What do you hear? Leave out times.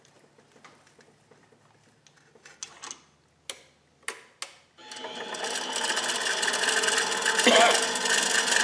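Benchtop mini lathe spinning a titanium ring while the cutting tool takes its edge off.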